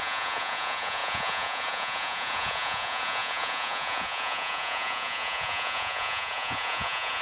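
Dupli-Color Bed Armor air spray gun held open, a steady loud hiss of compressed air driving soapy water out of the nozzle as a fine mist: a power flush to clean the pickup hose and tip.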